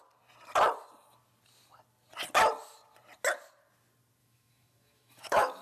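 English bulldog barking: about five short, sharp barks a second or two apart, with a longer pause before the last.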